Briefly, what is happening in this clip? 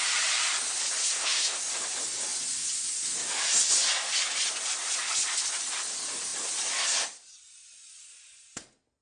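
A long, loud, steady hiss of compressed air blown into an open desktop computer case.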